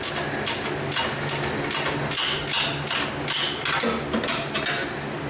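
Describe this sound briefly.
Ratcheting gear wrench clicking in irregular spurts as it backs off a 12 mm bolt, with metal clinks.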